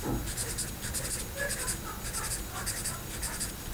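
A felt-tip marker writing on paper: a quick run of short scratchy strokes, several a second, as a row of digits is written out.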